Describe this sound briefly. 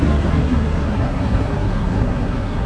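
Road traffic: a steady rumble of vehicles.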